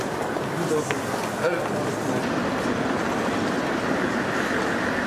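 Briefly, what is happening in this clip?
Indistinct chatter of several people.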